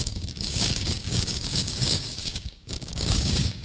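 Clear plastic bag crinkling and rustling as a loaf of bread is taken out of it, close to a handheld microphone. The crackling breaks off briefly just before two and a half seconds in, then goes on for most of another second.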